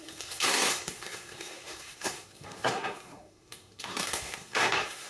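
Tightly tape-wrapped plastic package being cut with a knife and torn open: several short rasping rips of packing tape and plastic wrap, the loudest about a second in and near the end.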